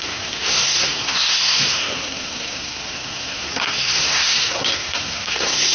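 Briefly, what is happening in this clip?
Glossy pages of a photobook turned by hand.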